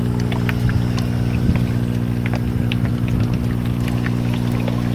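Steady low electric hum from the pump of a raft aquaponics system, with water bubbling and dripping in the tank.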